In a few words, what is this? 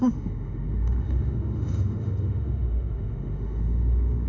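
truck engine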